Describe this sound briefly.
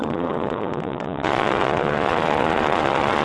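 Loud, even rushing roar of jet aircraft and highway traffic noise with a low rumble.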